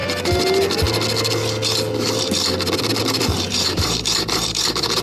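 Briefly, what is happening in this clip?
Fret ends being filed down along the edge of a guitar fingerboard: a file rasps against the metal fretwire and wood in quick, repeated back-and-forth strokes.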